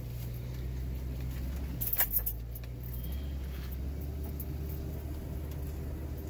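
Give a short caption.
Vehicle engine running steadily at low speed, heard from inside the cab while driving a dirt trail.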